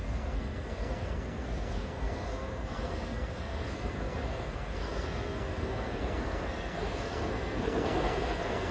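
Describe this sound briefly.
New York City subway D train approaching through the tunnel and entering the station.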